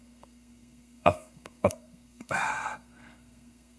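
A man's wordless vocal noises of indecision: a short grunt about a second in, a mouth click, then a strained groan of about half a second.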